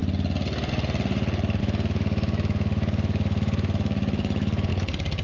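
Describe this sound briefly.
AL-KO ride-on lawn tractor's engine running steadily.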